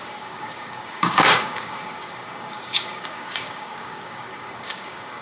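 Scissors set down with a clack on a wooden tabletop about one and a half seconds in, followed by a few light clicks and rustles of painted paper circles being handled and pressed together.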